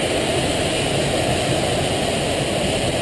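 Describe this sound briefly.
Steady rushing roar of a mountain torrent and waterfall below the rock face.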